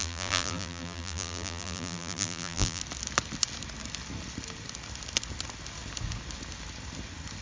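Wood fire crackling in a concrete-block rocket stove, with irregular sharp pops, the loudest bunched about two and a half to three and a half seconds in.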